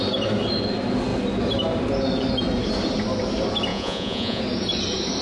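Short, high chirps of caged finches, scattered about a second apart, over a steady background murmur.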